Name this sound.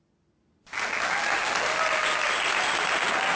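applause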